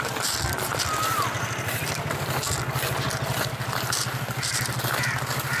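Crows cawing a few times near the end, over the swish of footsteps through tall grass. A steady low pulsing hum sits underneath from about two seconds in.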